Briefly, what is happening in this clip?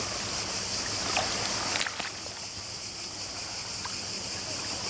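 Sea water splashing around a swimmer in a snorkel mask as she ducks her face under the surface and comes up.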